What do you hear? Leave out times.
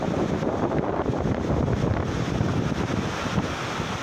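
Heavy monsoon rain pouring steadily in a strong, gusty wind.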